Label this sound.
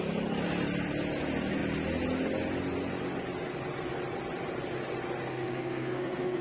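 motorcycle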